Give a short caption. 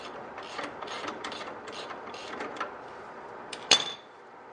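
Socket ratchet wrench clicking in short strokes while loosening a brake caliper bolt.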